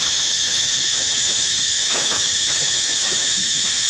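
Steady, high-pitched drone of an insect chorus, unbroken and even in level.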